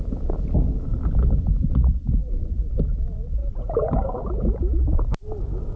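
Muffled underwater sound picked up through an action camera's waterproof housing: a low rumble of moving water with scattered knocks. There is a brief dropout about five seconds in.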